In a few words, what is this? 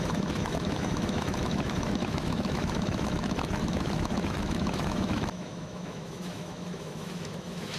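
stand mixer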